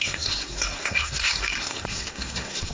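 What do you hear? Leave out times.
Sliced shallots, red chili and shrimp sizzling in hot oil in a stainless steel wok, stir-fried with a spatula that scrapes against the metal in quick irregular strokes.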